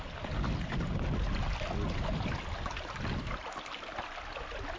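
Shallow stream running over stones, with boots stepping on wet rocks and wind rumbling on the microphone.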